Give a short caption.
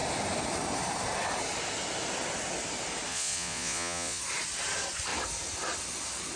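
Pressure washer jet spraying a truck's metal running board.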